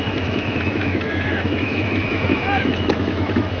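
Ballpark crowd noise from the stands, with long high held tones from the cheering section over it. There is a single sharp pop a little past three seconds in as the pitch reaches the catcher's mitt.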